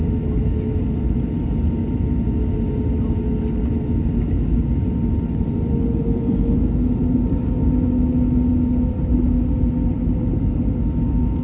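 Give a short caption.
Airliner cabin noise during taxi: the jet engines hum steadily at low power over a deep rumble, with a few held tones that shift slightly in pitch now and then.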